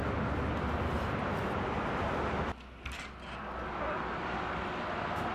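Steady outdoor rumble of traffic and open air that cuts off abruptly about two and a half seconds in to a quieter room, where a door latch clicks and the door opens, the background noise swelling back in.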